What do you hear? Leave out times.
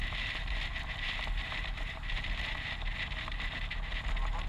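Wind rushing and buffeting over the microphone of a moving motorcycle, with the bike's engine running underneath at a steady road speed. A thin, steady high whine runs through it.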